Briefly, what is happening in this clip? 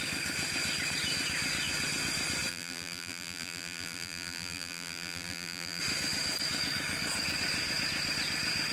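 A small engine running steadily at idle, its even firing pulse going throughout.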